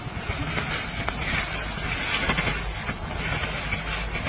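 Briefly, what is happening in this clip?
Pop-up dome tent being unfolded and raised: the fabric rustles and scrapes in short bursts and the frame clacks.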